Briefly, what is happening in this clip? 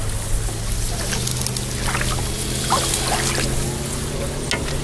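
Kayak being pushed with its paddle through flooded marsh grass: the paddle working in the shallow water and grass brushing along the hull, with scattered clicks and knocks.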